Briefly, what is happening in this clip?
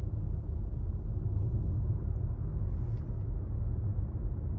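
Steady low rumble of a car driving at motorway speed on a wet road, heard inside the cabin: tyre and engine noise.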